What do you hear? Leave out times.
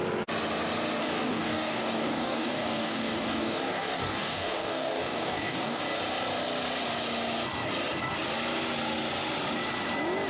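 Big-block Chevy V8 of a mega mud truck running hard and revving as the truck churns through a mud pit.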